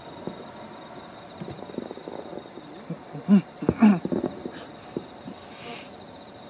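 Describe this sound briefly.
Steady chirring of crickets or other night insects, with a few sharp knocks and thumps scattered through it.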